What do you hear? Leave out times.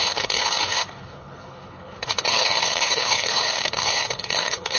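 Flux-cored wire-feed welding arc on 16-gauge stainless steel with .035 flux-core wire, crackling steadily during a downhill fill pass.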